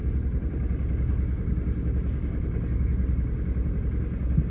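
Boat engine idling with a steady low rumble.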